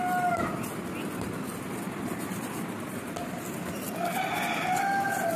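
Two long, held calls from a bird in the background: one at the start and another about four seconds in, with two sharp clicks between them.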